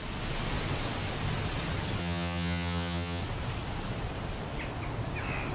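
Steady outdoor wind noise with a soft rustle, as of wind through grass and reeds, with a few faint high chirps near the end.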